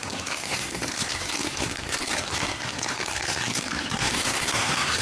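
Plastic bags of seat-mounting hardware crinkling and rustling as gloved hands handle them, an irregular run of crackles.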